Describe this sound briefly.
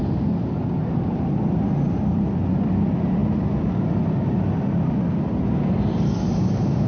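Several go-kart engines running together as karts lap an indoor track, a steady, loud engine drone filling a large hall.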